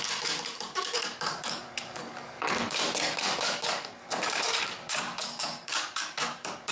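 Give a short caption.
Quick repeated scraping strokes of a hand tool taking the burrs off the cut edges of a plexiglass (acrylic) sheet, with light clicks and taps of the plastic.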